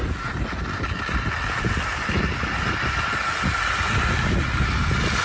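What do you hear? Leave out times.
Wind buffeting the microphone in uneven gusts, over a steady machine hum in the background.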